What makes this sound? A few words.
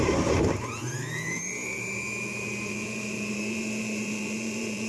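juicer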